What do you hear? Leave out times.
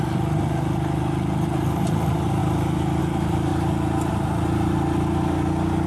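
Royal Enfield Himalayan's single-cylinder engine running at a steady road speed.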